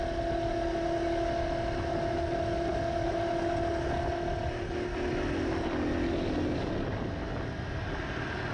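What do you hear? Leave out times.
2003 Yamaha XT225's single-cylinder four-stroke engine running under way, its revs rising and falling.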